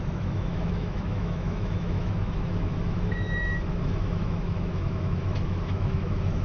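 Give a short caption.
Tractor engine running steadily at about 2,000 rpm while pulling a large square baler, heard from inside the cab.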